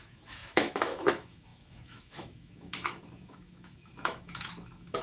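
Scattered, irregular clicks and light metallic knocks from a socket wrench being worked on bolts and parts in a car's engine bay.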